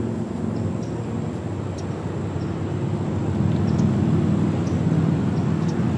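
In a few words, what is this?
engine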